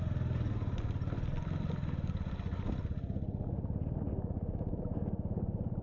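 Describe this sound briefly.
Bajaj CT 100 motorcycle's single-cylinder four-stroke engine running steadily under way, carrying two riders.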